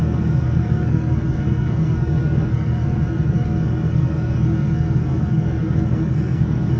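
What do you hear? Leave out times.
Boeing 787-10's General Electric GEnx turbofan engines heard from inside the cabin: a steady low drone with a few thin steady tones above it, unchanging throughout.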